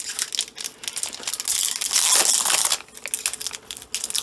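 Baseball card pack wrapper being torn open and crinkled, with a louder, longer tear about one and a half seconds in that lasts about a second.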